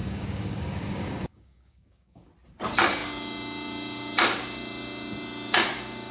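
A vehicle engine idles steadily and stops abruptly about a second in. About a second later, a hammer strikes metal three times, about a second and a half apart, each blow ringing.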